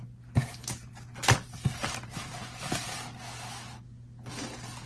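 Cardboard booster box being handled and folded into its display shape: a few soft clicks and taps with light scraping, over a faint steady hum.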